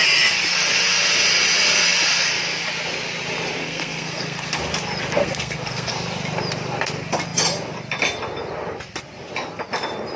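Charcoal forge's air blower running with a steady low hum that stops about eight seconds in, while the smith's steel tongs clink and scrape against the axe blank and the charcoal in scattered sharp clicks.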